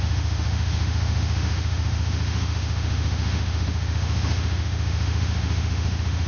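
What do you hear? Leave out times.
Small riverboat's engine running steadily at cruising speed: a loud low drone.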